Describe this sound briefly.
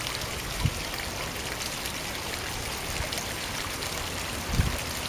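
Outdoor ambience from a handheld camera: a steady hiss.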